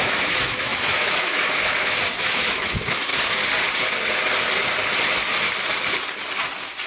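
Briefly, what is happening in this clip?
White packing paper crinkling and rustling continuously as a candlestick is wrapped in it by hand, a dense crackle of many small crisp clicks.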